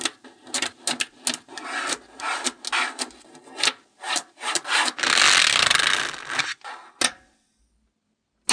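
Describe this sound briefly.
Small magnetic balls clicking and snapping against each other as they are laid and pressed into rows.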